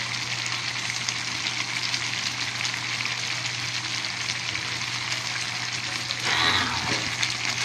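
Wok of sardine and rice-noodle broth bubbling and sizzling on the stove, a steady crackling hiss over a low hum. About six and a half seconds in, a ladle starts stirring through the noodles.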